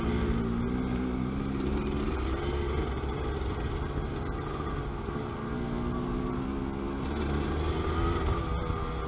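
Yamaha DT125 YPVS single-cylinder two-stroke engine running as the trail bike rides along, its revs rising and falling a few times, with a low rumble of wind and riding noise underneath.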